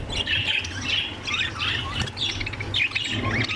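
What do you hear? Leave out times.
A flock of budgerigars in a breeding aviary chattering, warbling and squawking without pause, many birds at once in a dense mix of short high chirps. This is the courtship chatter of budgies in breeding condition.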